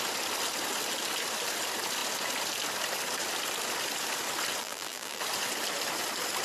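Steady rushing of a flowing stream, with faint scattered ticks over it.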